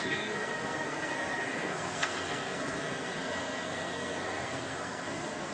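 Heavy engine lathe running under power with a steady mechanical drone. A faint whine sounds through the first two seconds and fades after a single sharp click.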